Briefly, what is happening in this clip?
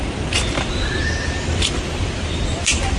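Household scissors snipping fresh hydrangea stems into cuttings: about five sharp snips spread out.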